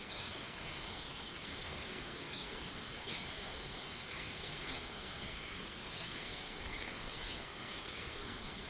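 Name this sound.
bird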